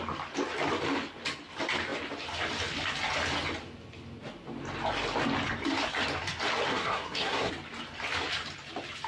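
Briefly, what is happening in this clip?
Clothes being scrubbed and kneaded by hand in a plastic basin of soapy water.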